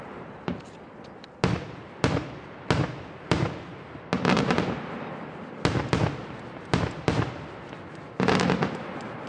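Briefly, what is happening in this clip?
Daytime fireworks display.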